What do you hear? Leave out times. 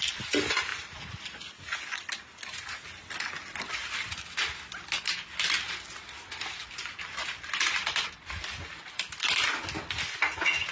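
Dry, brittle papad sheets crackling and crunching as they are handled, gathered and pulled apart, in irregular bursts.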